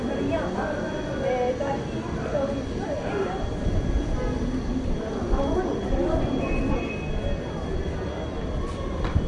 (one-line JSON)
{"title": ":jaramanah: :mazin in the streets I: - twentythree", "date": "2008-10-18 07:29:00", "latitude": "33.49", "longitude": "36.33", "altitude": "673", "timezone": "Asia/Damascus"}